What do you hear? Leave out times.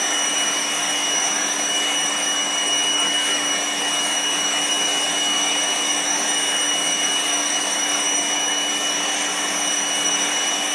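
Electric AC air pump running steadily, a motor whirr with a steady high whine over the rush of air, as it inflates a balance ball.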